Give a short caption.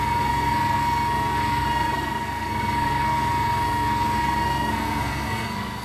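Fire engine running steadily with a steady high whine over the engine note, as it pumps water onto a fire.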